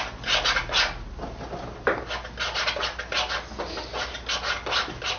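Steel palette knife scraping and mixing oil paint on a palette, a quick series of short scrapes, a few a second.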